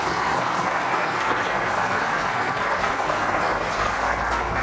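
An audience applauding, a dense steady clapping.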